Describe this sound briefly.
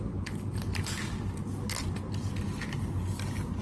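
Small plastic toy cars clicking and clacking as they are handled and knocked on a tiled floor, in scattered irregular taps with a few louder clacks, over a low steady hum.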